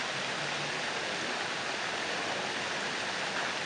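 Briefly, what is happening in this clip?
Fountain jets spraying up and falling back into a pond, a steady rush of splashing water.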